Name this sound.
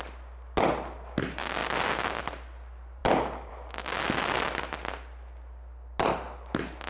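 firework cake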